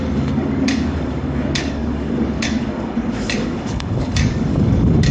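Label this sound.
crossing signal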